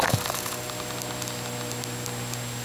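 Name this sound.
hum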